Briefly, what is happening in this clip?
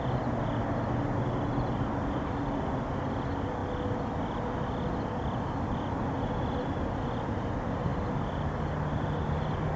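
Insects chirping in a steady pulsing rhythm over a low, steady distant rumble.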